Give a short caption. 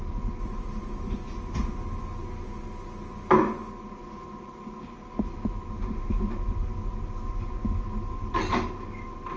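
Kitchen work sounds: a handful of sharp knocks and clicks of things being handled and set down, over a steady high electrical hum.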